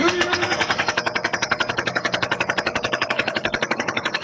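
Excavator working in the dirt, giving a fast, even mechanical rattle of about ten sharp knocks a second.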